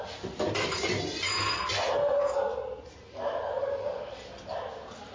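Steel kitchen utensils clinking and knocking as containers are picked up and poured into a small steel bowl on a steel plate. About two seconds in, a short drawn-out voice-like sound is heard.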